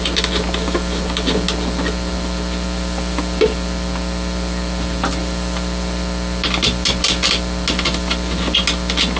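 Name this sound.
mounting posts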